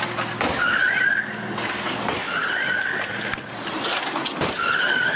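Crash-test car moving along the test track under tow: a car running, with three high, wavering squeals and a few sharp knocks.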